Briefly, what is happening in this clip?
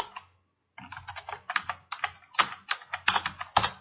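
Typing on a computer keyboard.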